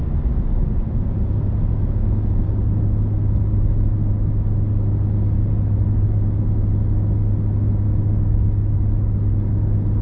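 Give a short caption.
3.0-litre Duramax LM2 inline-six turbodiesel running hard under load up a long grade, a steady drone.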